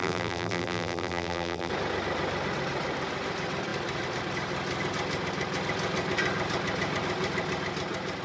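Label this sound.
tractor engine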